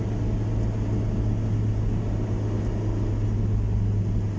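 Car interior noise while driving: a steady low hum of the engine and tyres on the road, heard from inside the cabin.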